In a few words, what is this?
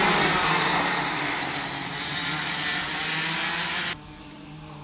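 go-kart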